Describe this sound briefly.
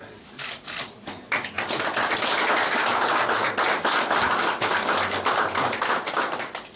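Applause from a small audience.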